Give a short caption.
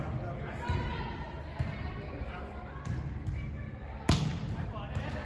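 A volleyball being struck again and again during rallies.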